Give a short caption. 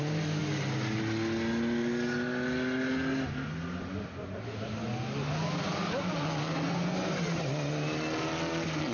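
Rally car engine revving hard and changing gear repeatedly.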